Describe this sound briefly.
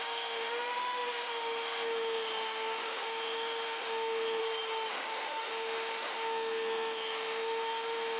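Handheld angle grinder fitted with a buffing pad running at a steady speed, its motor whining at one constant pitch over the hiss of the pad dry-buffing a polished marble wall.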